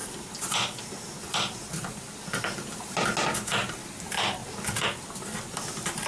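Small knife chopping garlic cloves on a wooden cutting board: irregular knocks of the blade against the board, about one or two a second.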